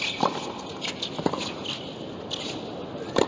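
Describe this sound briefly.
Tennis rally on a hard court.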